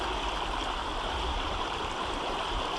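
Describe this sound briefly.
Shallow river riffle running over stones: a steady rush and babble of flowing water.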